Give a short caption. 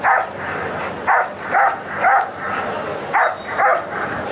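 German Shepherd dog barking steadily at a protection helper after letting go of his padded sleeve.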